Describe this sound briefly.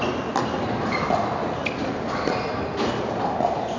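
Pickleball dink rally.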